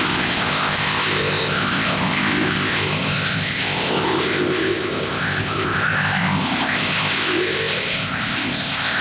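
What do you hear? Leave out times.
Several motocross dirt bikes racing, their engines revving up and down and overlapping with one another as they come through the track.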